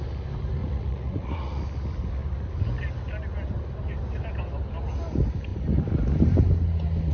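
Off-road 4x4 engine idling close by, a low steady hum that swells about five and a half to six and a half seconds in.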